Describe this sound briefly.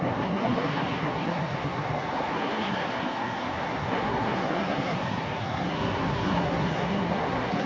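Freight train hauled by a Class 66 diesel-electric locomotive passing through, a loud, steady rumble of wheels and wagons on the rails.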